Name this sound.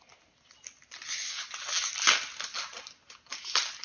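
foil wrapper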